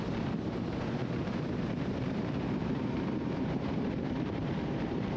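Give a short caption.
Steady rush of wind on the microphone over the even drone of a Honda CB1300SB's inline-four engine, as when riding at a constant speed.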